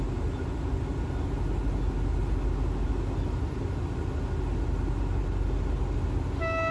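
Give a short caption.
Alsthom diesel-electric locomotive idling close by with a steady low rumble.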